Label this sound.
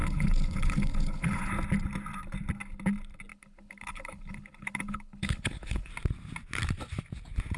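wind noise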